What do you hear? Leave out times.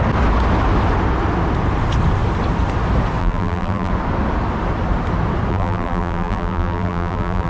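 Steady road traffic noise from nearby city roads.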